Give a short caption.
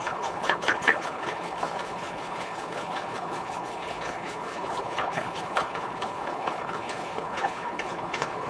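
Small clicks and taps of a paint bottle and a fine brush being handled against a plastic lure and the bench.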